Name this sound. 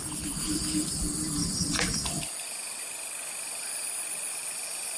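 insects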